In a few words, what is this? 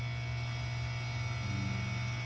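elevator pump motor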